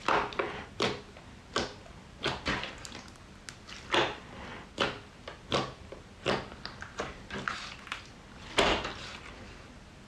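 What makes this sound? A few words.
slime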